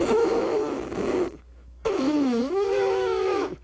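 A man imitating an elephant's trumpeting with his voice: two long, raspy blasts, the second dipping in pitch and then rising again.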